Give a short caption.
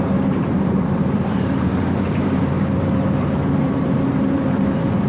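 Steady low engine hum of a passing container ship, several even tones held over a faint rumble.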